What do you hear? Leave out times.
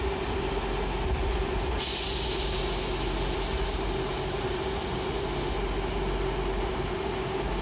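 Class 158 diesel multiple unit's engines running with a steady hum and low rumble as the two-car train creeps slowly into the platform.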